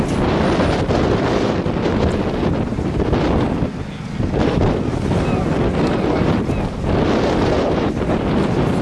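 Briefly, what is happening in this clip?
Wind buffeting the microphone: a loud, steady low rumble that swells and eases in gusts.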